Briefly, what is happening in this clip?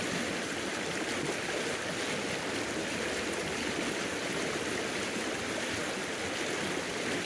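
Small forest river flowing: a steady, unbroken babbling rush of water.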